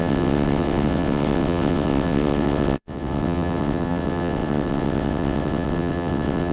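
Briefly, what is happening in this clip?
Helicopter cabin noise.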